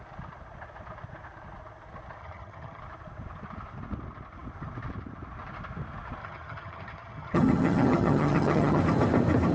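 15-inch-gauge steam locomotive, built by Guest in 1964, running with a train: faint and distant at first. About seven and a half seconds in it is heard loud and close from the footplate for nearly three seconds, rapid exhaust beats over running noise, and it cuts off abruptly.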